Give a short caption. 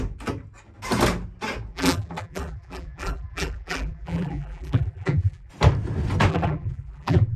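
Power driver sinking self-tapping screws through a steel bed bracket into the van's sheet-metal wall: a quick, uneven run of sharp clicks and knocks.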